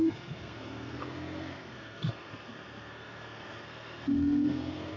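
Small Honda street motorcycle's engine running at a steady cruise, with road noise. A brief, loud pitched tone sounds at the start, and another, about half a second long, comes about four seconds in.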